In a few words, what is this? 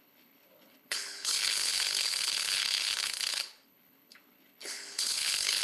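MIG welder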